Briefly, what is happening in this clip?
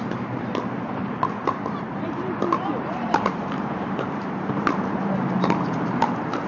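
Pickleball paddles hitting the hollow plastic ball, sharp irregular pops coming from this court and several neighbouring courts, over a steady background of players' voices.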